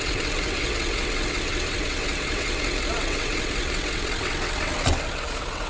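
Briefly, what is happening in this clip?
Ford pickup truck engine idling steadily.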